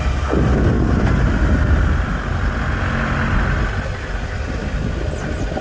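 Steady low rumble of a moving vehicle running throughout.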